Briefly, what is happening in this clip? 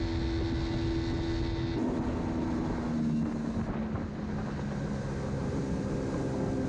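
Mercury tiller outboard motor running at speed, pushing a small aluminium boat.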